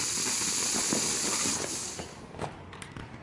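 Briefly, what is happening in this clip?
Small ground fountain firework spraying sparks with a steady loud hiss.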